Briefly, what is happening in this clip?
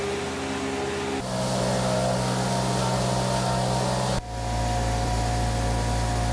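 Picus bale straw choppers running, their rotors shredding straw and blowing it out, over the steady drone of the engines carrying them.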